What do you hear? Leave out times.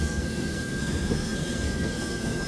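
Straddle-beam monorail train running on its guideway: a steady low rumble with a constant high-pitched whine over it.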